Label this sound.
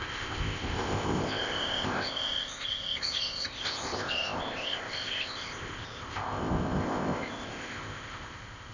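ocean waves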